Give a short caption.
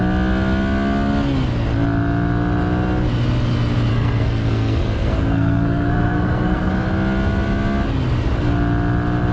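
2011 Ducati Monster 696's air-cooled 696 cc L-twin accelerating hard through the gears, its exhaust note climbing and dropping back at each upshift.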